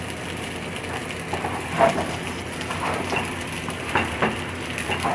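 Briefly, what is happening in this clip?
Wooden spatula stirring and scraping cooked biryani rice in a large aluminium pot.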